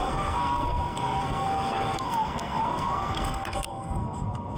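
Emergency vehicle sirens sounding: a two-tone high-low siren alternating about once a second, with a wailing siren rising and falling over it. A few sharp clicks and a louder knock near the end sound over them.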